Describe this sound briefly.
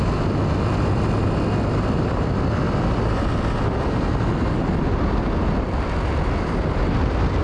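Small motorcycle riding along at a steady speed: its engine runs evenly under a constant low rumble of wind and road noise.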